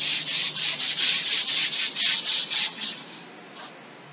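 Chalkboard being wiped clean with a cloth: quick back-and-forth rubbing strokes, about three or four a second, that stop about three seconds in, followed by one or two lighter wipes near the end.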